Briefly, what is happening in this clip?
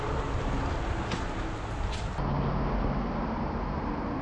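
Steady rumbling noise of wind on the microphone and bicycle tyres rolling on the trail while riding, with a few faint clicks.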